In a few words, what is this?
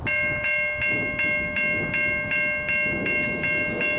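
train bell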